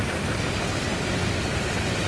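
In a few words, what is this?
freight train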